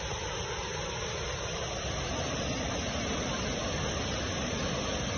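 Steady rush of water from Yumoto Falls (Yudaki), an even wash of noise that grows slightly louder.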